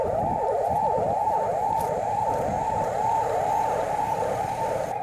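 Emergency vehicle siren in its fast yelp, the tone sweeping rapidly up and down about three times a second. Near the end it changes to a slow, falling wail.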